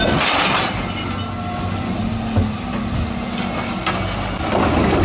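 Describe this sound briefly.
Dennis Elite 6 refuse truck running at the kerb while its split bin lifters tip wheelie bins of recycling into the hopper: a steady engine hum with several loud clattering crashes of bins and tipped cans and bottles.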